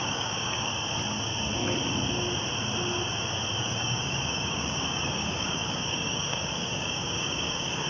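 Steady outdoor night chorus of insects such as crickets, a continuous high trilling hum. A few faint, short, low hooting notes come about one and a half to two and a half seconds in.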